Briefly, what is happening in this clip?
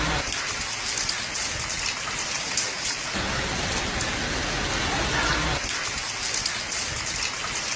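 Steady rain falling on hard, wet ground, an even hiss of drops.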